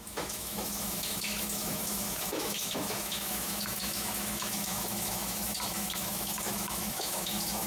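Red plastic spoon stirring baby oatmeal cereal in a glass bowl, with short clicks and scrapes against the glass, over a steady hiss and hum in the background.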